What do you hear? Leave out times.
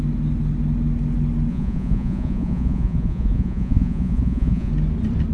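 Scania N270UD double-decker bus's five-cylinder diesel engine running under way, heard from inside the passenger saloon.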